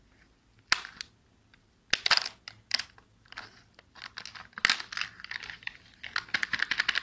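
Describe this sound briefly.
Plastic surprise-toy eggs handled and opened by hand: foil seals peeled off with a tearing rustle and plastic shells clicking and cracking, with crinkling wrappers.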